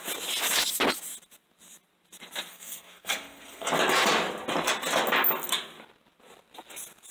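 Leather work jacket rustling and brushing right by the microphone in uneven bursts, the longest a few seconds in, with a few light clicks and knocks near the end.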